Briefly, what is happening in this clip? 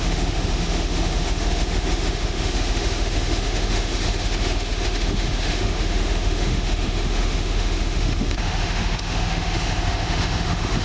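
2M62 diesel locomotive of a DTL1 suburban train running under way with its coaches, its two-stroke diesel engines giving a loud, steady drone.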